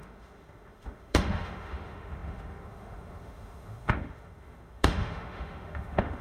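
No. 7 (about 21 cm) aerial firework shells going off in a string of sharp booms, about five of them, the loudest about one and a half seconds in. Each boom is trailed by a low rolling rumble.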